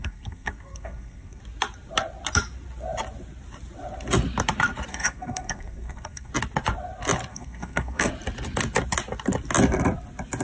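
Light, irregular clicks and rattles of a plastic PCIe power-cable plug and its wires being handled against a bare graphics card's circuit board, busier around the middle and again near the end.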